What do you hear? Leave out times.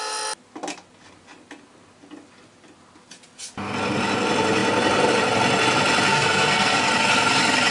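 Wood lathe spinning a basswood disc while a turning gouge cuts its face: a dense scraping hiss over steady tones from the machine.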